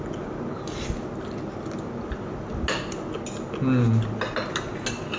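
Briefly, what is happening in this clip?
Forks and spoons clinking and scraping against ceramic plates as people eat.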